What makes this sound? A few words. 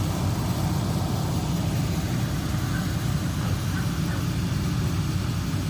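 hum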